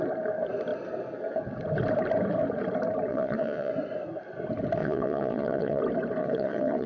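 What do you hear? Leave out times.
Underwater sound picked up by a diver's camera.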